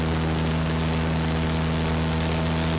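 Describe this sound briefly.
Onboard sound of an Easy Glider Pro RC motor glider: its electric motor and propeller run at a steady pitch with loud wind noise.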